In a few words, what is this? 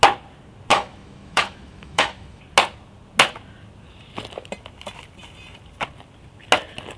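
knocking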